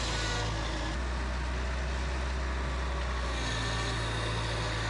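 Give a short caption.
Bobcat 743 skid-steer loader's engine running steadily, its note stepping up and down a few times as it digs, with scattered knocks and scrapes from the bucket working the dirt.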